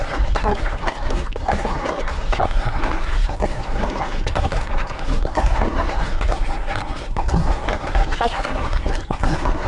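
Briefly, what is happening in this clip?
River water flowing steadily with continual small splashes and gurgles.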